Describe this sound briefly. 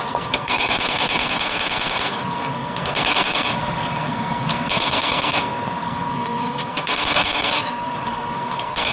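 Hand hammer forging a red-hot leaf-spring steel knife blade on an anvil: four rapid bursts of ringing blows.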